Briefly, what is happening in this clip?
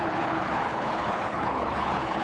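Motorway traffic passing below: heavy lorries and cars making a steady rush of tyre and engine noise, with a lower drone that swells and fades as individual lorries go by.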